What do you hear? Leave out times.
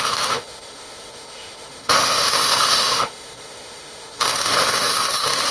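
Electric arc welding on steel rebar.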